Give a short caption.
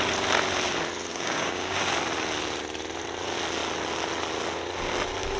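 String trimmer running steadily at cutting speed, its spinning head whipping through grass.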